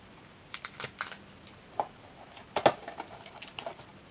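Irregular small clicks and taps of hands pressing sellotape and handling a milk-bottle elephant craft, with the loudest knock about two and a half seconds in.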